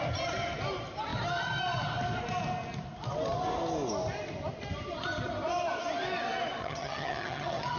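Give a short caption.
A basketball dribbled on a hardwood gym floor.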